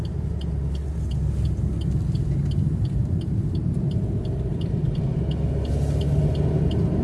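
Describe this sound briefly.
Car driving, heard from inside the cabin: a steady low rumble of engine and road noise.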